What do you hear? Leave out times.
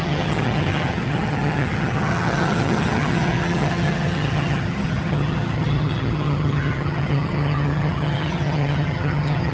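Steady low outdoor rumble of background traffic.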